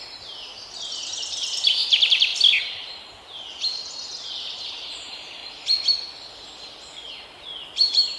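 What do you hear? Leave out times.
Birds chirping.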